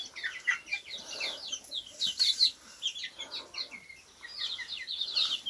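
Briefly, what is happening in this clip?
A brood of young chickens peeping: a faint, continuous stream of many short, high chirps overlapping one another.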